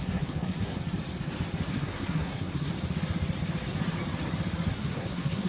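A steady low rumble of a running engine, without pause or change.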